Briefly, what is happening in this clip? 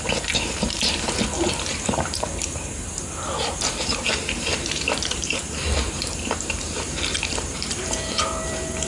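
Close-miked eating of noodles: quiet chewing with small mouth clicks, and now and then a metal fork scraping and tapping on the plate.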